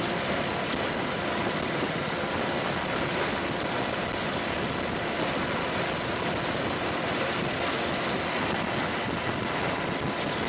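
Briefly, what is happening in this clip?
Steady engine noise: an even rush with faint steady whining tones running through it and no bangs or shots.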